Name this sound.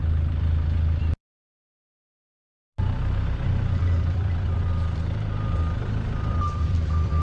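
truck engine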